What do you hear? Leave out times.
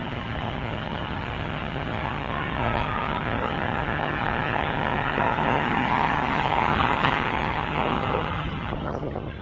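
City street ambience: traffic rumble and passing vehicles with voices of passersby.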